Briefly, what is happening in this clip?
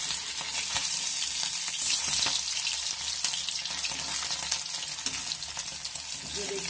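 Potato cutlets deep-frying in hot oil in an iron kadhai.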